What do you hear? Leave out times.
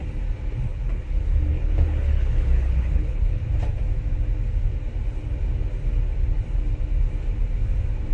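Steady low background rumble with a faint constant hum.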